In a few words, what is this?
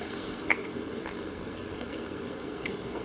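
mouth sounds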